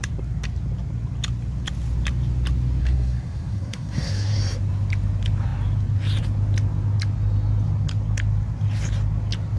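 Close-up eating sounds of a man biting into and chewing whole roasted chicken: a string of short, sharp mouth clicks and crunches, a couple a second, over a steady low hum.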